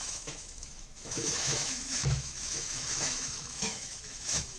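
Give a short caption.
Cleaver slicing through raw pork ribs on a wooden cutting board, with irregular knocks as the blade meets the board.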